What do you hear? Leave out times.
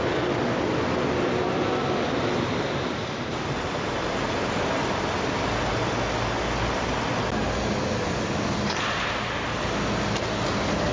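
Classic car engines running as the cars are driven out of the show hall.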